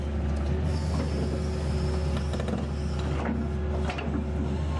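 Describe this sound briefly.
The Isuzu six-cylinder diesel engine of a 2006 John Deere 225C LC excavator running steadily, held at medium speed, the only speed it will run at because of electrical issues.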